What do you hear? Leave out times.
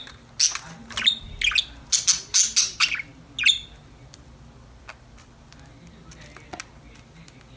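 Pet budgerigars chirping and squawking in quick, high, short calls.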